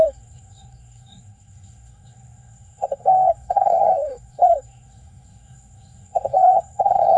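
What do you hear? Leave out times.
Spotted dove cooing.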